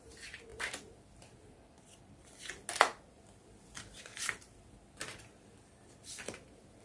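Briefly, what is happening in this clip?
Oracle cards being picked out of a fanned spread and laid down one at a time: a string of short, irregular card flicks and taps.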